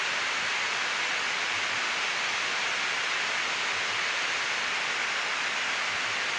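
Steady rushing hiss of airflow and air-conditioning noise on a Boeing 777-200F flight deck in flight, even and unchanging, strongest in the upper-middle range.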